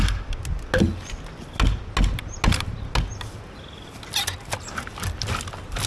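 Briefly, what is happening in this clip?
Hatchet chopping into a hardwood log.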